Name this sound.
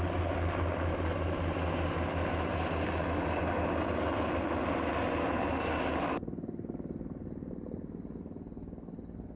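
helicopter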